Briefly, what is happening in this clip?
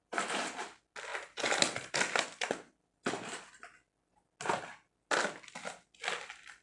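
Plastic wrappers and packaging crinkling and rustling in irregular bursts, with short silent gaps, as wrapped chocolates and gifts are handled and pressed into a suitcase.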